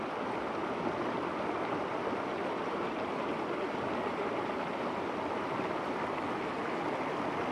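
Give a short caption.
River water rushing steadily over a shallow gravel bar and stones.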